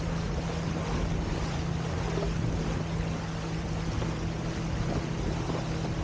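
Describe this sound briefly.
Wind buffeting the camera microphone and water rushing along the hulls of a Hobie Tiger F18 catamaran under sail.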